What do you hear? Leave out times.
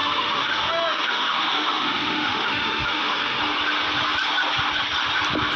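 Steady background hiss with a low, even hum underneath.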